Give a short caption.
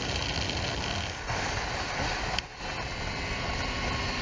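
Onboard sound of a Triumph Street Triple R's three-cylinder engine running at speed, mixed with heavy wind rush on the microphone.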